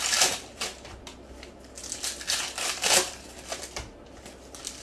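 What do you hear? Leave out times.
Shiny foil trading-card pack wrappers crinkling and being torn open by hand, with cards handled and flicked through between, in irregular bursts of crackling.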